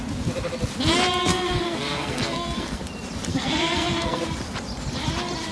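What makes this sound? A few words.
sheep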